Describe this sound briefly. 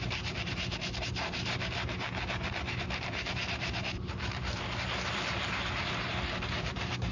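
Bristle brush scrubbing foamy cleaner into the heel and sole edge of a leather slipper: fast, continuous scratchy strokes.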